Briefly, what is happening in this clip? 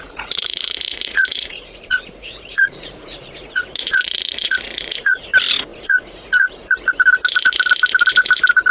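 Ruddy-breasted crake calling.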